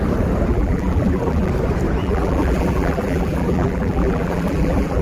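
Steady wash of small sea waves against a rock breakwater, with light wind on the microphone.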